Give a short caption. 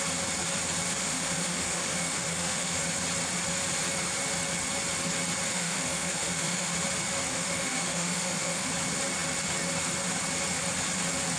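Airbus A400M's Europrop TP400-D6 turboprop engines running steadily on the ground, their eight-bladed propellers turning. It makes a loud, even roar with a steady high whine over it.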